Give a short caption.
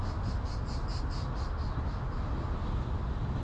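Car driving on the road: a steady low rumble of engine, tyres and wind.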